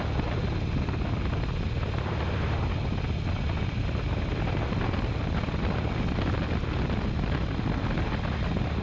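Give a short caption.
Motorcycle engine running steadily at cruising speed, a constant low drone, with wind noise over the microphone.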